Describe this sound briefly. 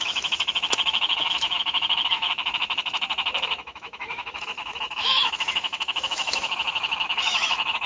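A dense chorus of frogs calling after heavy rain.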